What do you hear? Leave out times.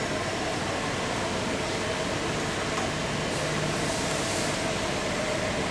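SKD-610 CNC pipe cutting and beveling machine running, its motor-driven ring carrying the cutting tool around a steel pipe. A steady mechanical noise with a steady whine.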